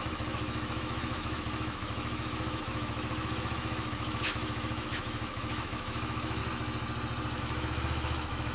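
Small scooter engine idling steadily through its aftermarket silencer, just after its carburettor has been adjusted. There is one brief click about halfway through.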